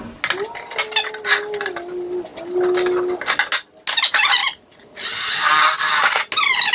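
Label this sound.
drill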